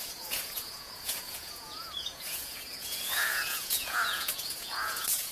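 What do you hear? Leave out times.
Dry-forest ambience: a steady high-pitched insect drone, scattered bird calls, and footsteps crunching and rustling in dry leaf litter, with a few sharp twig snaps.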